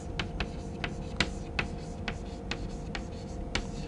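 Chalk writing a word on a chalkboard: faint, sharp taps of the chalk on the board, about two or three a second, over a faint steady hum.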